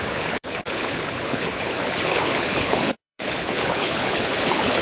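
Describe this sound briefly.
River water flowing steadily with a constant rushing sound. It drops out to dead silence several times for a moment, at edit points.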